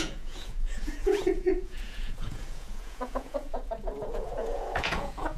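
Flock of chickens and roosters clucking, with a quick run of short clucks from about two and a half seconds in.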